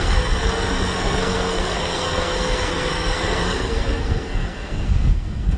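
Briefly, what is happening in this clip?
Kubota M6040SU tractor's four-cylinder diesel engine running hard under load as the tractor pulls a loaded rice trailer through deep mud, with a steady whine over the engine note.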